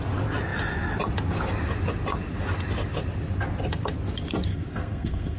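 Flat-ground blade of a Mikov Praktik pocket knife carving shavings off a wooden stick: a scatter of faint, short scraping strokes and clicks.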